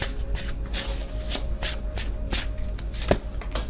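A deck of tarot cards being shuffled by hand: a steady run of brisk swishes, about three or four a second.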